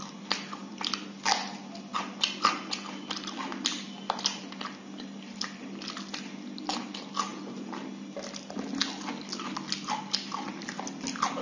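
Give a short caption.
Wet chewing and mouth clicks of a man eating khichdi and fried fish with his fingers, many short irregular smacks.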